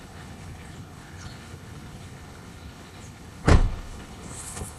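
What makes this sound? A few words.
car door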